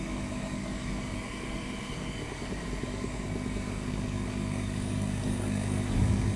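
Potter's wheel motor running with a steady hum as the wheel spins under wet clay being centred by hand, with a brief low thump about five and a half seconds in.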